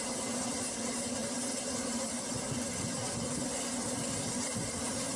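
Double Fairlie steam locomotive standing in steam: a steady hiss with a low hum underneath.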